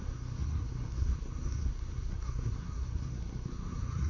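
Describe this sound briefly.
Soft, even hiss of surf along a rocky shore.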